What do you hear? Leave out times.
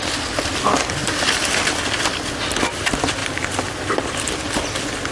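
Rustling of leaves and twigs in forest undergrowth, with many small sharp clicks and snaps scattered throughout.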